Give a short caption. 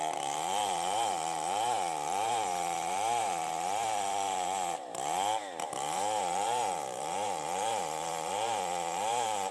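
Stihl chainsaw ripping lengthwise through a coconut palm trunk, running under load throughout.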